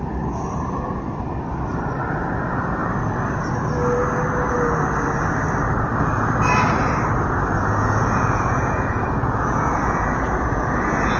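Steady rumble of road traffic, growing a little louder about three seconds in.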